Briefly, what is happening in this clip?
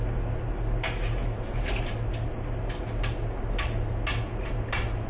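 Wet, boiled shark fin pieces being handled in a metal pot, with water dripping and splashing and scattered light clicks, over a steady low hum.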